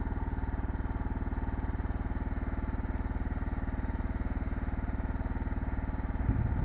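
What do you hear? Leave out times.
Small engine running steadily at a constant speed with a fast, even chugging pulse.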